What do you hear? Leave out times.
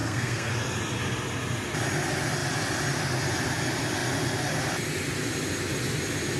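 Steady low drone of a parked airliner's engines running, heard first inside the passenger cabin with murmuring passengers.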